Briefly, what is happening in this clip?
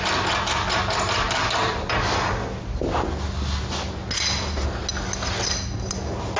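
Aluminium solar-panel mounting-frame rails, clamps and screws being handled and fitted together: irregular clicks, taps and light metallic clinks.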